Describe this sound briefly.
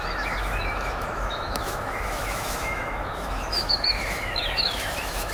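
Dry grass and fallen leaves rustling and crackling in short, scattered bursts as hands dig around porcini mushrooms and a person moves through the leaf litter, over a steady outdoor hiss.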